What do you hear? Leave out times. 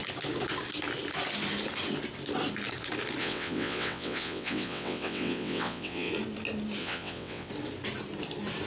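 Plastic biscuit wrapper crinkling and crackling as the packet is opened and a biscuit is drawn out.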